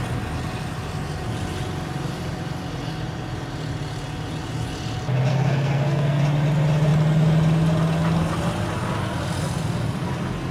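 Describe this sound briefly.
Diesel engines of tracked amphibious assault vehicles (AAV7) running and revving as they move over sand, the pitch rising several times. The sound changes abruptly a few times as the footage cuts between vehicles.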